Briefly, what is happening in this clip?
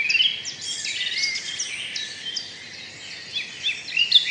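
Many small birds chirping at once in a dense, continuous chorus of short, high chirps.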